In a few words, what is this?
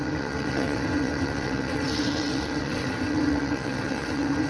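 moulding machine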